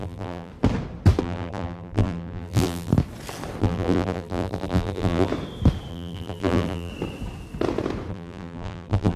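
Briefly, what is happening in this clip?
Aerial fireworks display: rapid, irregular bangs of shells bursting, with crackle between them.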